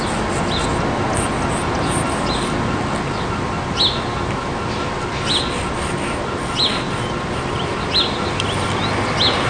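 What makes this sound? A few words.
bird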